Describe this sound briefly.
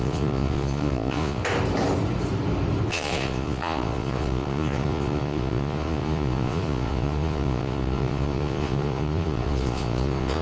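Sharp clicks and knocks of battery cables and terminal connectors being handled on a UPS battery rack.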